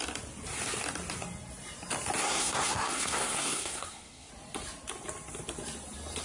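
Cardboard product box being handled and turned over in the hands: rustling and scraping of the card, loudest for a second or so about two seconds in, with scattered light taps and clicks.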